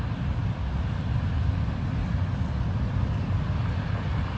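Outdoor night ambience during a lightning storm: a steady low rumble with a fainter hiss over it. No distinct thunderclap stands out.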